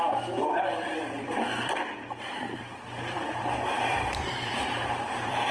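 Audio of a handheld phone recording of a scuffle, played back: muffled voices at first, then rustling and scraping noise with a low rumble, with a sharp click about four seconds in.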